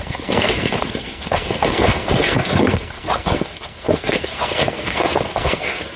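Canvas tent fabric rustling and shifting as a metal centre pole is pushed up into the tent's peak, with scattered knocks of the pole and a sharper clink near the end.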